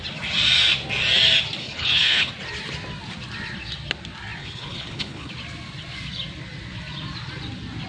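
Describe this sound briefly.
Poultry calling and clucking.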